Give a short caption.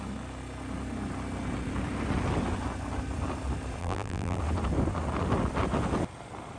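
Engine of the camera's vehicle running on the move, with wind rushing over the microphone.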